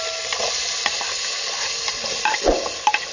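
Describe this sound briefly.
Food frying in hot oil in a pan. The sizzle starts loud and slowly dies down, while a utensil stirs, knocking and scraping against the pan now and then.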